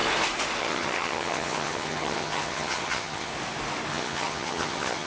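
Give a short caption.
Diesel railcar commuter train running at speed, heard from inside a non-air-conditioned third-class carriage: a steady rushing rumble with irregular clacks from the wheels on the track.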